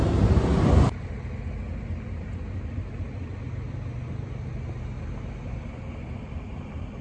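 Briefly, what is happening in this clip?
Hiroshima Electric Railway streetcar passing on its tracks.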